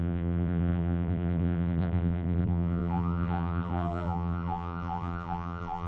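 A low, steady rumble of car and road noise. From about two and a half seconds in, an emergency vehicle siren wails in a fast yelp, swooping up and down about two and a half times a second.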